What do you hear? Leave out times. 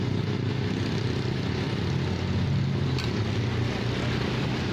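High-pressure LPG gas burner running with a steady low roar under a boiling pot.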